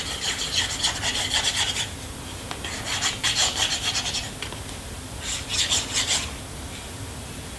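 Cardstock pieces being rubbed and pressed down by hand, a faint scratchy paper-rubbing sound in three bursts, the last one shorter.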